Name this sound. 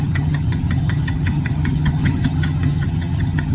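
machine motor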